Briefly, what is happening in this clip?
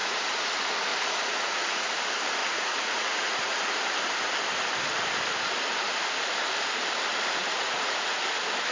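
Rocky forest stream rushing and splashing over boulders: a steady loud wash of water.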